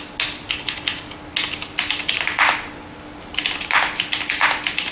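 Computer keyboard keystrokes in short quick bursts with brief pauses between, over a faint steady hum.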